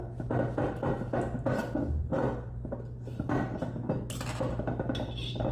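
A small metal knife clicking and scraping at the seal on a glass tequila bottle's neck, in an irregular string of sharp clicks about two a second, as the seal is worked loose. A steady low hum runs underneath.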